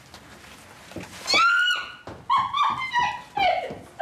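High-pitched cries: one long, loud held cry about one and a half seconds in, then several shorter cries that fall in pitch.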